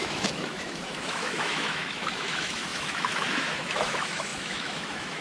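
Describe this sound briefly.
Small waves lapping at a lake shore: a steady wash of water.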